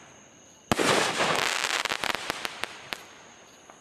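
A firework shell bursts with a sharp bang about a second in, followed by about two seconds of crackling pops that thin out and stop.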